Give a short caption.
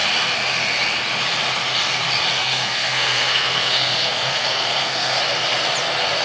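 ATR 72-500 turboprop airliner taxiing, its twin Pratt & Whitney PW127 turboprop engines and propellers giving a steady rushing drone.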